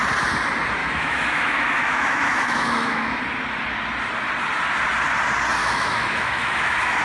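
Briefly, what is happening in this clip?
Cars driving past one after another, their tyre and engine noise swelling and fading as each goes by.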